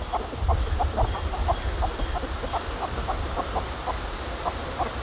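Chickens clucking in short, scattered notes, about two or three a second.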